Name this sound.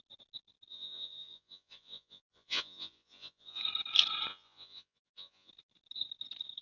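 ferro rod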